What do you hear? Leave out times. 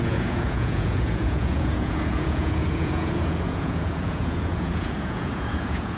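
Road traffic: motor vehicles running along a street, a steady low engine hum under a wash of traffic noise.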